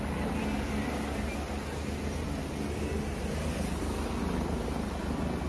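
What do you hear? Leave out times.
Helicopter hovering close overhead: its rotor and turbine make a steady, loud noise throughout.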